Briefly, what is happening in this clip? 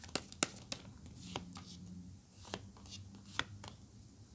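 Tarot cards being shuffled and dealt onto a tabletop.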